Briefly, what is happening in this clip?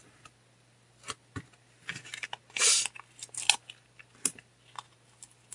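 Cardstock and paper pieces being handled and fitted together: scattered small taps, ticks and crinkles.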